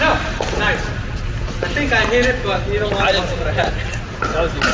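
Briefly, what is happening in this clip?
Pickleball rally.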